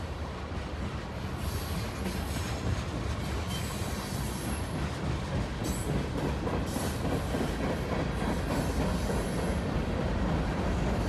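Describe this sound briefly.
Freight cars of a mixed manifest train (tank cars, covered hoppers, boxcars and gondolas) rolling past, their steel wheels clicking steadily over the rail joints, with occasional high wheel squeal.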